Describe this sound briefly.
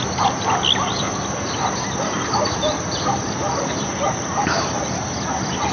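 Steady high insect chorus, cricket-like, with scattered short bird chirps over it.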